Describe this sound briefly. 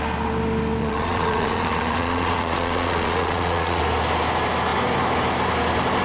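Hyundai Robex crawler excavator's diesel engine working under hydraulic load, a steady low drone whose pitch rises and falls as the bucket digs sand and the boom swings to load a dump truck.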